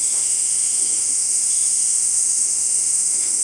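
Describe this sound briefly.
A steady, high-pitched chorus of summer insects from the wooded shore, with faint bird chirps here and there.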